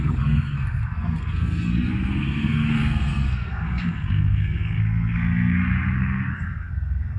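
Diesel locomotive approaching along the track, its engine a low steady hum that shifts slightly in pitch, with a steady higher hiss above it.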